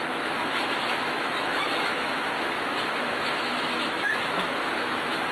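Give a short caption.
Seven-week-old Pembroke Welsh corgi puppies playing, with scattered small clicks and a few short high squeaks over a steady hiss.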